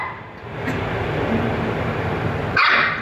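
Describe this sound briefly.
Labrador retriever puppies barking.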